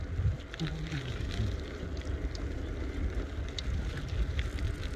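Wind rumbling on the phone's microphone outdoors, with scattered light clicks and a brief faint voice about a second in.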